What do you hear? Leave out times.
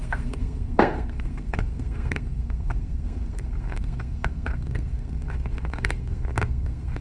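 Craft knife blade cutting through vegetable-tanned leather: faint scratchy ticks and scrapes as the blade is drawn along the cut line.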